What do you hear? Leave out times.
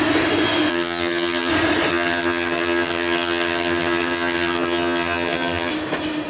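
Double-stack intermodal freight cars rolling past at speed, steel wheels on rail, with a steady ringing tone.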